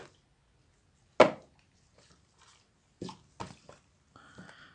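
Small cardboard boxes handled and knocked down on a table: one sharp tap about one and a half seconds in, three lighter knocks a couple of seconds later, then faint rubbing of the boxes near the end.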